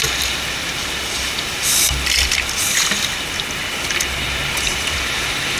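Wind rumbling on the microphone over wet beach sand. A sharp click comes near the start, and a wet splash and slurp about one and a half seconds in as the PVC ghost shrimp pump works water and sand in and out of the burrow.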